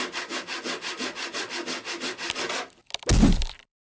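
Hand saw cutting wood in quick, even strokes, about five a second. It stops, and there are a couple of sharp cracks and then a loud, deep thud.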